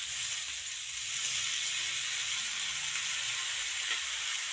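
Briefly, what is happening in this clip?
Shredded beetroot and carrot sizzling in hot oil in a kadai as they are tipped in by hand.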